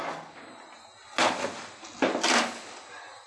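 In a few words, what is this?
metal parts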